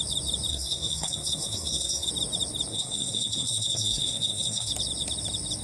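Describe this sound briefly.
Insects trilling continuously in several high-pitched layers, each a fast, even buzz, over a low background rumble.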